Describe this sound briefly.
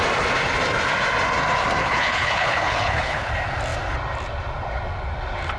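Boeing 737 MAX with CFM LEAP-1B engines taking off at takeoff thrust.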